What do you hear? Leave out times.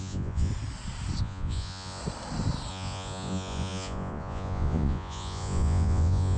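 Aerosol spray-paint can hissing as black paint is sprayed onto a metal surface, in long passes broken by short pauses where the nozzle is released, over a low rumble.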